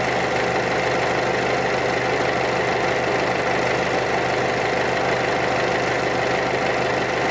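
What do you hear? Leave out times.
Small Yanmar diesel engine on a concrete mixer running at a steady idle, with no change in speed.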